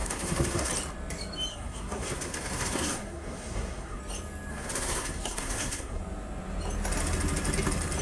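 Sewing machine with a single-sided zipper foot stitching a zip tape onto a blouse panel, run in about four short bursts of fast, even stitching with a steady low motor hum in the pauses.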